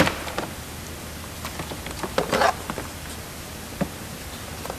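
A few faint, scattered clicks and plastic rustles of dash switch wiring connectors being unplugged, with quiet room tone between them.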